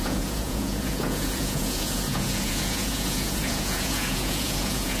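Burger patties frying in a pan: a steady sizzle, with a few light taps of the spatula against the pan.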